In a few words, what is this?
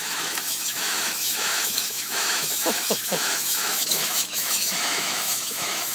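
water hose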